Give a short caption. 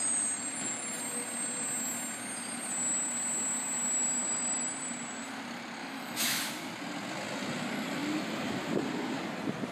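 Automated side-loader refuse trucks running at the curb: a steady engine rumble with short rising hydraulic whines as the arms work the bins, and one sharp air-brake hiss late on.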